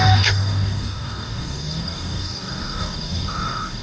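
A vehicle's backup alarm beeping, one steady high tone on and off about once a second, over a low engine rumble. A sharp click comes just after the start.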